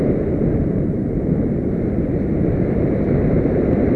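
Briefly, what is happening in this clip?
Steady wind rush of air streaming past the onboard camera of a Multiplex Solius RC glider in flight.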